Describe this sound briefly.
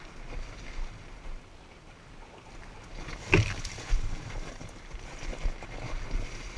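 Dirt bike rolling over a loose, rocky trail.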